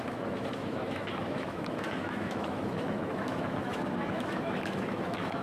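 Wheeled suitcases rolling across a tiled floor with many footsteps, a steady clatter of small clicks, under the murmur of people's voices.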